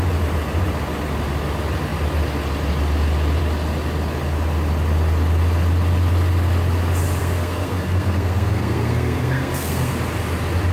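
Turbocharged Fiat 500 with an aftermarket Madness exhaust, heard from a distance as it approaches: a steady low exhaust rumble, with two short high hisses about six and a half and nine and a half seconds in.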